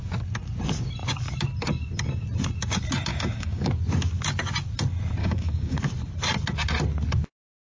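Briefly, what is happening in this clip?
Hand wrenches clicking and clinking against metal as bolts on the clutch master cylinder are tightened, in quick irregular clicks over a low steady hum.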